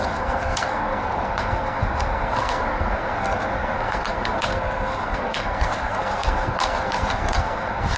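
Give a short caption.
Cardstock pieces being handled on a craft mat: scattered light clicks, taps and rustles of paper picked up and laid down, over a faint steady hum.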